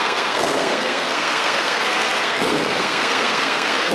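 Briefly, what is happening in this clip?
Fireworks and firecrackers going off in the street.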